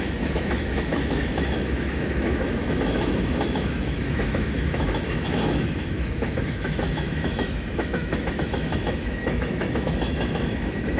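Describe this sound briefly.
Freight cars of a Union Pacific manifest train rolling steadily past over a grade crossing: a continuous rumble with the clickety-clack of steel wheels over the rails.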